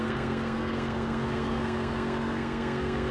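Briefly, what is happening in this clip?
Stock car's V8 engine running flat out at racing speed, heard inside the cabin as a loud, steady drone over road and wind noise, its pitch shifting a little a few times.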